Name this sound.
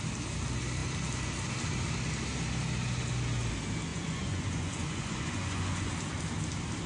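water hose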